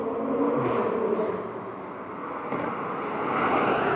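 2020 Toyota Supra's turbocharged 3.0-litre inline-six running hard through a catless valvetronic aftermarket exhaust as the car drives toward and past. A steady engine note early on gives way to a rush of noise that grows loudest near the end as the car goes by.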